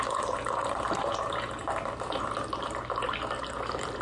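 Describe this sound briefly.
Freshly brewed coffee streaming and dripping from a portable espresso maker into a cup, its pitch rising slowly as the cup fills.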